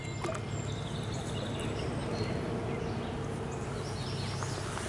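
Steady rush of flowing stream water, with a few short bird chirps above it.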